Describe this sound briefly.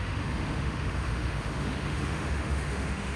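Steady outdoor background noise: a constant low rumble with a softer even hiss above it and no distinct events.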